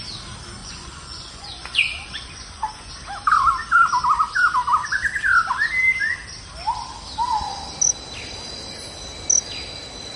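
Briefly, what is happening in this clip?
Insects trilling steadily at a high pitch in an even pulsing rhythm.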